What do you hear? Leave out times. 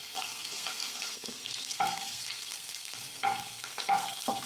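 Finely chopped garlic sizzling faintly in a little hot oil in a frying pan, stirred with a wooden spatula.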